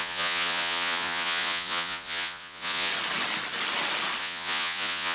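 Plastic candy bag crinkling as it is pulled open, then wrapped candies rustling as they are tipped out and spread across the bed, with sharp snaps about half a second in and near three seconds.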